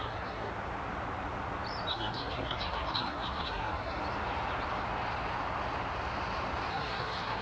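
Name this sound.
songbird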